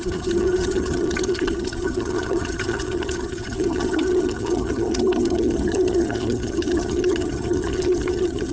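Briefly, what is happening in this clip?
Underwater sound picked up by a submerged camera.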